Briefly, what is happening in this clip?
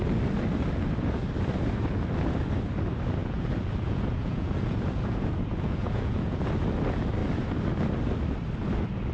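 Steady wind buffeting on the microphone: a loud, unbroken low rushing rumble.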